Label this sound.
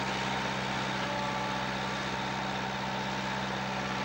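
excavator engine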